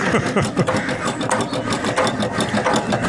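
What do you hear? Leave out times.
Vintage hit-and-miss stationary engine coasting between firings, its valve gear and governor linkage clicking rapidly and evenly.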